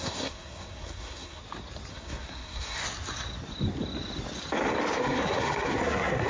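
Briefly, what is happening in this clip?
Machine-gun fire in two long bursts.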